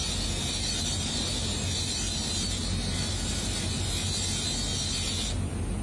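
A large steel blade ground against the wheel of a running bench grinder: a steady high hiss of metal on the wheel over the motor's low hum. The hiss stops about five and a half seconds in as the blade is lifted off, leaving the motor running, with a faint click near the end.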